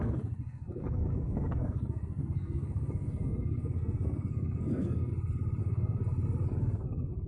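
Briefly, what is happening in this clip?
A road vehicle's engine runs steadily on the move, a constant low drone mixed with road and wind noise.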